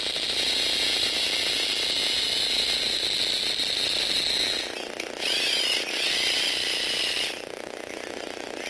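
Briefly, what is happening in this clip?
Small electric motor driving Lego Technic plastic gears, running with a steady high whine.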